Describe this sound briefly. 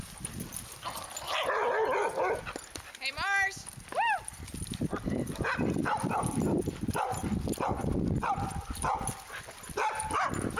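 Several dogs barking and yipping in short bursts as they chase each other in play, over a steady low rumble.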